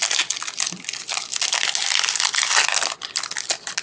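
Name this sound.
card pack wrapper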